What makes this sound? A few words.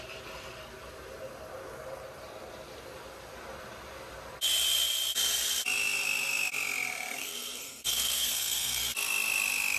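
press tool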